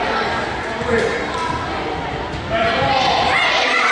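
A basketball bouncing on a hardwood gym floor, with indistinct voices of players and spectators in the echoing gym. The voices grow louder about three seconds in.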